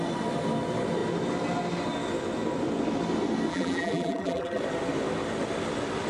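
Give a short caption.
Electric rack (cog) railway train of the Wengernalpbahn passing close by and climbing away up the rack track, with a steady whine.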